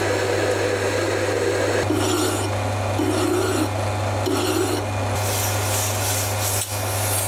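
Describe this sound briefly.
Sieg C3 mini lathe running with its motor hum while a steel tool post stud is centre-drilled and turned.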